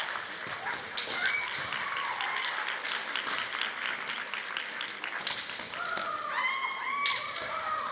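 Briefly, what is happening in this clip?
Kendo sparring: repeated high-pitched kiai shouts from female fencers, over the clack of bamboo shinai striking each other and the armour, and the thump of stamping feet on a wooden gym floor.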